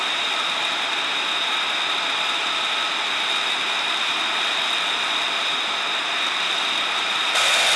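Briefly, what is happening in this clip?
F-35 Lightning II's F135 turbofan engine running at ground idle during hot-pit refueling: a steady roar with a high, even whine on top.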